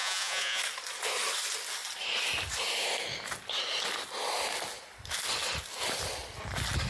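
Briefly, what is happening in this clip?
Footsteps and rustling through dry leaves, brush and debris, in irregular steps.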